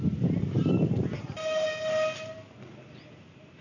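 A single steady horn toot lasting about a second, near the middle. Before it comes a stretch of loud, rough rumbling noise.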